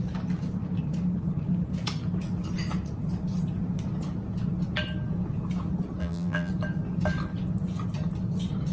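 Close-up eating sounds: spoons clicking and clinking against glass bowls, a few clinks ringing briefly, with chewing and slurping. A steady low hum runs underneath.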